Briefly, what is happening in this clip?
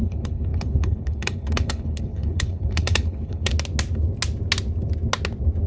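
Fire crackling.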